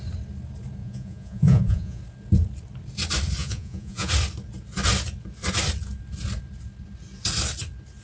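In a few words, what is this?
knife cutting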